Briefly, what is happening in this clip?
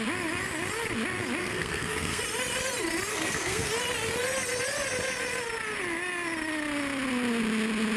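Radio-controlled Arctic Cat model snowmobile's motor whining as it is throttled up and back off several times.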